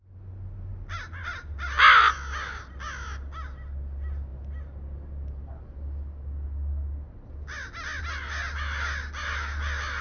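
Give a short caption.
Birds calling.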